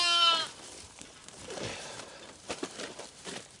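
A sheep bleats once, a single loud call of about half a second with a slightly wavering pitch. After it come faint rustles of straw and a plastic feed bag as a newborn lamb is rubbed down.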